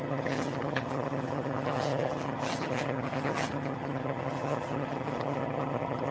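Honda CBR650R's inline-four engine running at a steady, unchanging engine speed.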